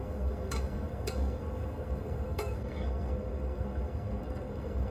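Sweet potato balls sizzling as they fry in a pan of oil, over a steady hum. A metal ladle clinks sharply against the pan three times in the first three seconds as the balls are stirred and scooped out.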